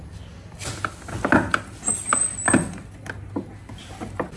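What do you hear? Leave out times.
Screwdriver turning a screw into a scooter's plastic body panel.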